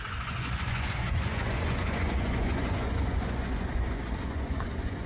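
Car driving along a mountain road, heard from inside the cabin: a steady low rumble of engine and road noise.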